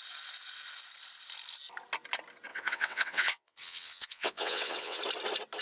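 Hacksaw blade cutting into a steel bolt turning in a mini lathe's chuck: a steady rasping hiss with a high whine. It breaks off about two seconds in into irregular scraping and knocks, and the steady cutting sound returns briefly about two-thirds of the way through.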